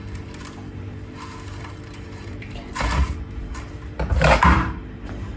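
Dry shredded kataifi dough being handled on a plate: a short rustle about two and a half seconds in, then a sharp, crisp snip near the end as kitchen scissors bite into the dough. A faint steady hum runs underneath.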